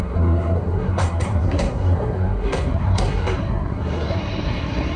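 A steel pick scraping and picking inside the hollow stem of a cut-open M156/M159 sodium-filled exhaust valve, digging the sodium out: scattered light clicks, a few sharper ones in the first three seconds or so.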